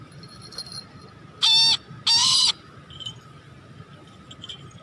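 Brahminy kite calling twice: two loud, high, drawn-out calls about half a second apart, the second a little longer than the first.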